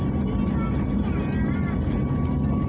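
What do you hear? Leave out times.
Airliner jet engines heard from inside the cabin during take-off and initial climb: a loud, steady rumble with a steady high whine, easing slightly as the climb goes on.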